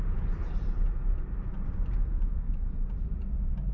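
2003 Cadillac DeVille's 4.6-litre Northstar V8 running at low speed, a steady low rumble heard from the driver's seat with the windows down, mixed with road and wind noise.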